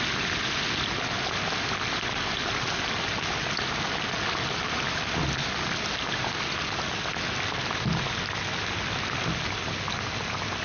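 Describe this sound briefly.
Churros deep-frying in hot oil: a steady sizzle with scattered small crackles and pops.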